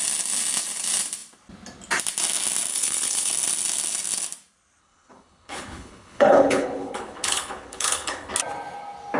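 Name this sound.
MIG welder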